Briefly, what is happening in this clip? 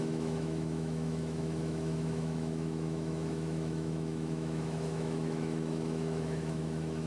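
Cabin sound of a Bombardier Dash 8-100 turboprop's engine and propeller on final approach: a steady drone of several even propeller tones over a rushing noise.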